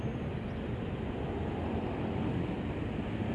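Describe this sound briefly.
Steady rumble of road traffic mixed with a slow-moving rail work train approaching.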